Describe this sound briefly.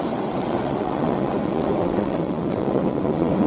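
Freight cars of a mixed freight train rolling past close by: a steady, loud rumble of steel wheels on the rails, with a few brief high metallic sounds from the cars.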